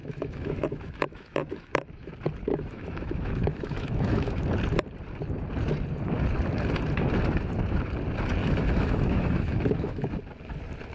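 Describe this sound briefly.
Downhill mountain bike ridden fast over a rough dirt trail, heard from an onboard action camera: wind buffeting the microphone over a steady rumble of tyres on dirt. Frequent sharp clacks and rattles come as the bike hits bumps.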